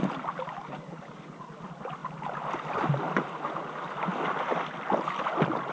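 Swimming-pool water lapping and sloshing against the pool edge right at the microphone, with small irregular splashes as a swimmer moves through the water.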